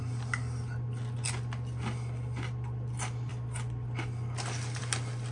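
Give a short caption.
Ridged potato chips being chewed in the mouth, with scattered sharp crackles from the chips and the foil chip bag, over a steady low hum.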